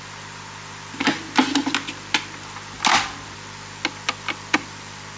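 Metal tool clicking and knocking against the screws and metal front panel of a vintage Sony reel-to-reel tape recorder: a quick cluster of clicks, one sharper knock about three seconds in, then four light ticks.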